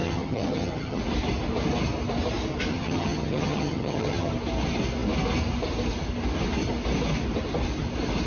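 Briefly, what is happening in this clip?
EF210 electric locomotive running past with a container freight train, the wagons following with a steady rhythmic clickety-clack of wheels over rail joints.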